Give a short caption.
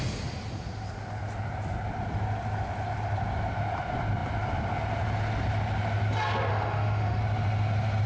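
Intermodal freight cars rolling past: steady rumble and clatter of wheels on rail with a thin high squeal.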